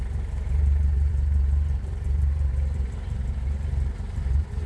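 Rover 2000 SC's four-cylinder engine ticking over steadily, a low even rumble with small swells in level.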